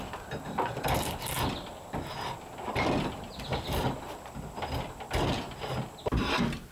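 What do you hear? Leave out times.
A wooden stick clamped in a bench vise being shaped into a 1-inch dowel with a hand tool: repeated strokes of the tool scraping across the wood.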